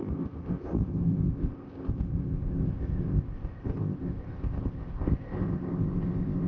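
Perodua Bezza being driven in traffic: a steady low rumble of engine and tyres on the road, getting louder about one and a half seconds in.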